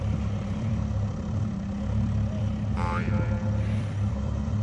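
Steady low engine drone like a truck idling, with a pulsing hum. About three seconds in, a brief higher-pitched sound cuts in over it.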